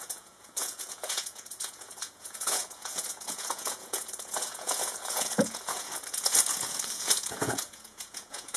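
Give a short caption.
Plastic packaging crinkling and rustling as it is handled, in irregular crackly bursts.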